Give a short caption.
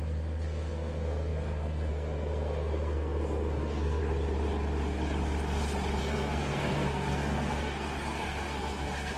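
A passenger train rolling across a high viaduct, a steady rumble with wheel clatter.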